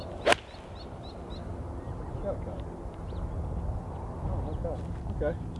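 A golf six-iron strikes the ball once, a single sharp crack under half a second in. The golfer calls the strike a tad clunky. A steady low background rumble follows.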